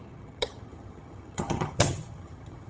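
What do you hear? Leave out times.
Hard plastic clicks and knocks from the body parts of a Lehui Kriss Vector V2 gel blaster being handled and pressed together during reassembly.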